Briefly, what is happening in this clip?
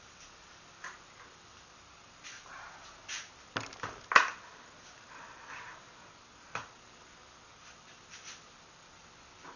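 Scattered knocks and clunks of handling as a bucket of water is set down and a plastic cell container is lowered into it, with quiet room tone between.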